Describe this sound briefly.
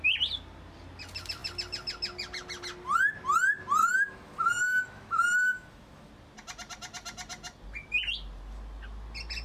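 Black-throated laughingthrush singing.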